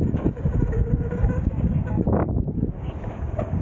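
Wind rumbling on the microphone, a steady low noise, with people's voices in the background.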